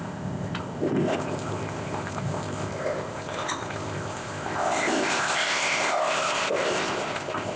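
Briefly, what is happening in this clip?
Chicken in tomato sauce simmering in a stainless steel wok with a bubbling hiss.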